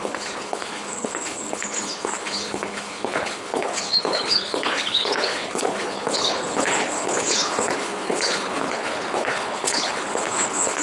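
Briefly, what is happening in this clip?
Footsteps on a brick-paved path at a steady walking pace, with birds giving short, high, falling chirps several times.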